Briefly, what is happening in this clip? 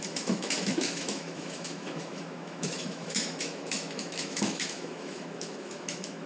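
A Shiba puppy's claws clicking and tapping irregularly on a wooden floor as it scrambles after a ball, in scattered clusters of sharp clicks over a steady low hum.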